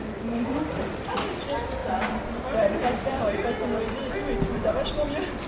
Rue de la Boulangerie, Saint-Denis, France - Intersection of R. du Jambon + R. de la Boulangerie
This recording is one of a series of recording, mapping the changing soundscape around St Denis (Recorded with the on-board microphones of a Tascam DR-40).
25 May, 11:55